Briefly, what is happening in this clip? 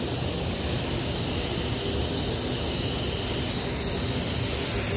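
Compressed-air gravity-feed paint spray gun hissing as it sprays paint onto a car panel.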